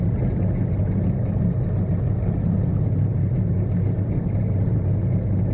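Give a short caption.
Outboard motor running at a steady cruising speed, a loud, even drone pushing the boat across the water.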